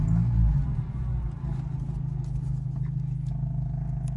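A 1980 Mitsubishi Colt A150's four-cylinder engine heard from inside the cabin during a test of its acceleration. The engine note drops about half a second in, as at a gear change, then runs steadily, with a few light clicks and rattles.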